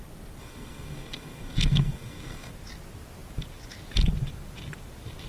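Two sharp clicks about two and a half seconds apart over a faint steady hiss, with a few fainter ticks between them.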